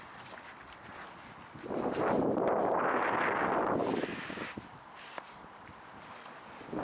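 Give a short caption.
Springer spaniel splashing through shallow river water, with wind buffeting the microphone.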